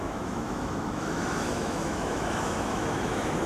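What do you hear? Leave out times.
City street traffic.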